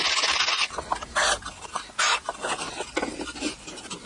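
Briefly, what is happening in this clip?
Small metal hand plane shaving the edges of a solid cherry drawer box on a wooden bench: a run of rasping strokes mixed with knocks of wood on wood.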